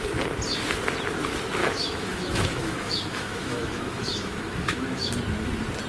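A small bird chirping over and over: short, high, falling notes about once a second, over a low, steady outdoor background.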